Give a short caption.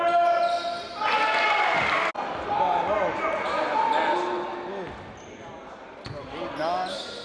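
A basketball bouncing on a gym's hardwood court during live play, with players' and spectators' shouts and chatter echoing around a large gymnasium.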